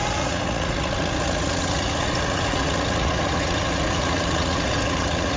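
Old crawler tractor's engine running at a steady speed.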